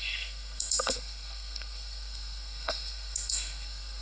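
Computer mouse button clicks: three quick clicks about a second in, then three more from about three seconds in, over a faint steady low hum.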